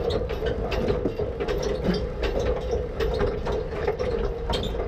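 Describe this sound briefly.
Old reel-type rock picker at work behind a tractor: a steady mechanical hum and grind with frequent irregular knocks and clatters as rocks, dirt and stalks are swept by the tined reel against its steel basket.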